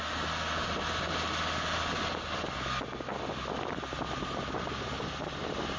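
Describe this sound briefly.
Case 85XT skid steer's 3.9-litre four-cylinder turbo diesel running as the machine drives.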